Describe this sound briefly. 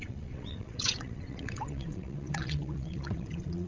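Small ripples of a calm sea lapping at the shore.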